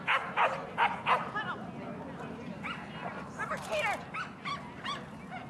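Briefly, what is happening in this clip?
A dog barking in quick runs of several sharp barks, again and again, over a steady murmur of background voices.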